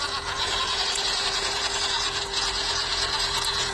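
Small electric motor and gearbox of a 1/16-scale WPL RC crawler whining steadily as it drives, one constant tone with a fast high-pitched buzz over it.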